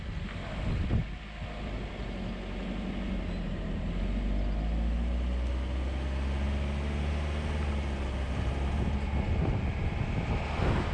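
Car engine and road noise heard through a camera mounted on the outside of the moving car; the engine note rises as the car accelerates around the middle, then eases off. Wind buffets the microphone near the end.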